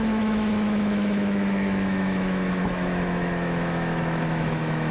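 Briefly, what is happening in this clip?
Honda CBR sport bike's inline-four engine through a Remus aftermarket exhaust, heard from the rider's seat: it revs up through two quick upshifts with sharp pitch drops.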